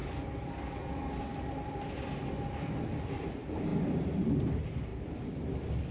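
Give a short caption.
Delhi Metro Magenta Line train running on elevated track, heard from inside the carriage: a steady rumble of wheels on rail.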